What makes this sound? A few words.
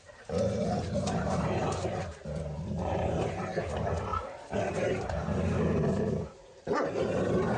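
animal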